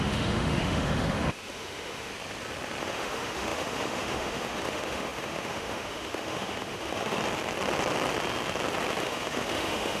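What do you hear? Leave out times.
Heavy rain falling on a wet road, a steady even hiss.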